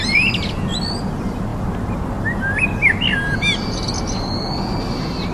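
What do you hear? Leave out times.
Eurasian blackbird singing.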